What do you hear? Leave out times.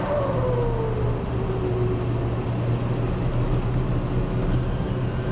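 John Deere 6230 Premium tractor's turbodiesel engine running under way, heard from inside the cab, with its variable-geometry turbo control switched off.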